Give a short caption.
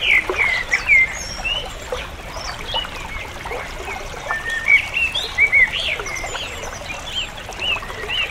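Several songbirds chirping and singing in short, overlapping phrases.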